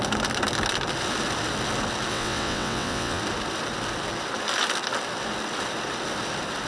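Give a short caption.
Inside the cabin of a 1998 Toyota 4Runner driving on wet road in the rain: a steady hiss of tyres and rain, broken by a few scattered short clicks and rattles.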